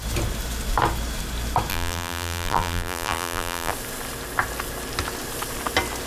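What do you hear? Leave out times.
Clicks and knocks of a bladed roller meat tenderizer pressed and rolled over a raw steak on a plastic cutting board.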